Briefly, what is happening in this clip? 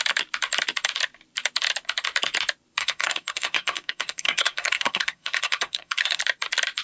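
Fast, continuous typing on a mechanical keyboard with Kailh BOX Summer clicky switches under SA-profile ABS keycaps, on an FR4 plate in an aluminum case: dense, crisp clicky keystrokes.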